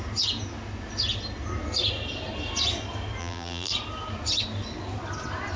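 Peach-faced lovebird chirping: short, sharp high chirps about once a second, seven in all.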